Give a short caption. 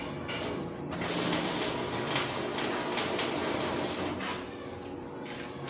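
Electric arc welding on steel.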